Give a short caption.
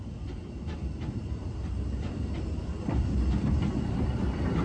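Hunslet Austerity 0-6-0 saddle tank steam locomotive moving slowly past, with a run of sharp clicks from its wheels on the track.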